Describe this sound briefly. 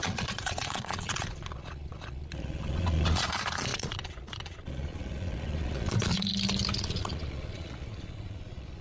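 Car tyre rolling slowly over produce and toys on concrete, crushing them in several separate rounds of sharp cracking and crunching, over the low steady running of the car's engine.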